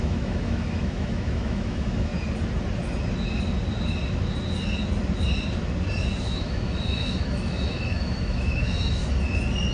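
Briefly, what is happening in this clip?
GO Transit commuter train running, heard from inside a coach: a steady low rumble of the wheels on the rails.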